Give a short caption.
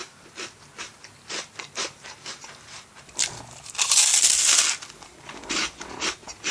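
Close-up crunching and chewing of very crisp, nearly overdone toast: a long run of crackling bites and chews.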